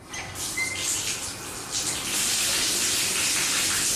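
Water starts running from a bathtub faucet into the tub, building up over about two seconds to a steady, full flow.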